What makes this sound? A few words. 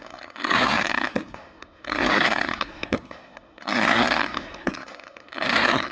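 firework cake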